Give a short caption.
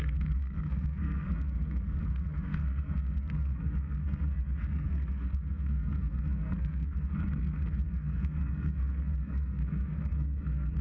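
Wind and ski-on-snow noise picked up by a GoPro mounted on a ski boot during a downhill run: a loud, steady low rumble with a hiss above it, with a few faint clicks.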